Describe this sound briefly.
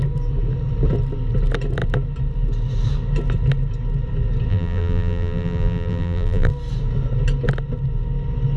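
Bobcat E10 mini excavator working, its small diesel engine running steadily under load with a steady whine over it. Scattered knocks and scrapes come through as the machine digs out a palm stump.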